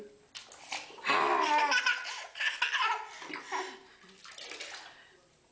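Laughter over water splashing in a bathtub, loudest in the first half, then a few shorter laughs.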